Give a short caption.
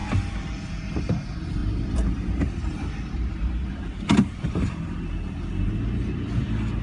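Car engine running and driving, heard from inside the cabin: a steady low rumble that builds slightly as the car gets under way.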